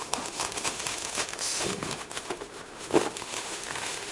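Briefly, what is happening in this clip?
Plastic postal mailer crinkling and rustling as it is handled and pulled open by hand, with irregular crackles of the plastic tearing.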